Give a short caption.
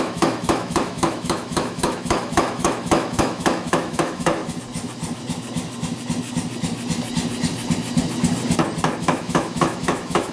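Power hammer striking a red-hot 3/4-inch steel bar in a rapid, steady run of blows, drawing it out and tapering it into a tong rein.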